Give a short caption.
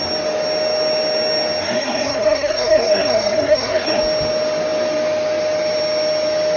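Canister vacuum cleaner running steadily, with a steady whine over its rushing air.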